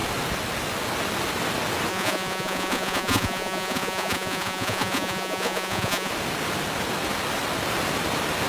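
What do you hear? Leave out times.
A loud, steady, unchanging hiss like static, spread evenly from low to high pitches; no hyena calls or other distinct sounds stand out.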